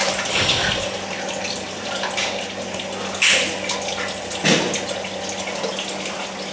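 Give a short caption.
Water running steadily, with a low steady hum underneath and a few sharp clicks of plastic parts being handled.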